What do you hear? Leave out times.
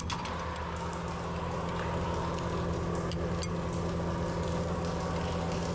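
Sewer jetter truck's engine and high-pressure water pump running steadily, with the jet spraying water down in the manhole while the hose is pulled back up. A few sharp clicks or knocks sound over the drone.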